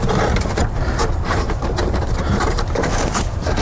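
Glove box liner being worked out through the metal dash opening of a 1967–72 Chevy truck with a plastic pry tool: irregular scraping, rubbing and small clicks as its edges catch and slip past the metal.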